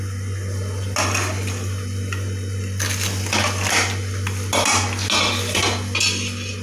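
A metal utensil clanking and scraping against a metal cooking pan, in irregular knocks that come thicker from about two and a half seconds in, over a steady low hum.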